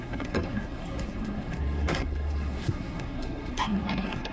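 Steady low rumble of a car's cabin, with one sharp knock about two seconds in, a faint tick soon after, and a brief hummed 'mm' near the end.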